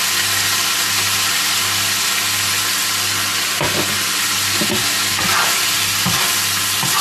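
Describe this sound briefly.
Chicken strips frying in a pan with a steady sizzle.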